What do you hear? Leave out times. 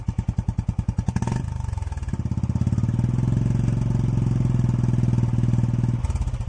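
Royal Enfield Classic 350's single-cylinder engine running through an aftermarket Swagman Indori silencer.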